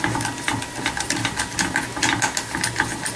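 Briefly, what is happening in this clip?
Hand nut driver with a tri-wing bit turning a tamper-proof set screw into a water-meter register housing.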